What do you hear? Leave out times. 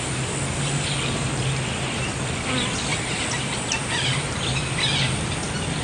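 Natural ambience of insects buzzing steadily, with many short bird chirps scattered throughout.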